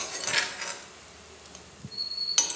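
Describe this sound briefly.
A spatula stirring and scraping through thick curry gravy in a pan, in several separate strokes.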